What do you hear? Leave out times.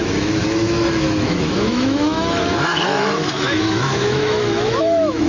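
Stunt motorcycle engine revving up and down over and over as the rider performs.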